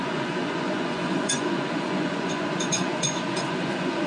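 Light metallic clicks of steel tweezers against a plate, once about one and a half seconds in and then a quick cluster near the end, over a steady fan-like hum.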